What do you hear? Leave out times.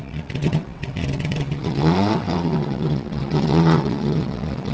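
Time attack race car with a tuned turbocharged four-cylinder and sequential gearbox, running on track.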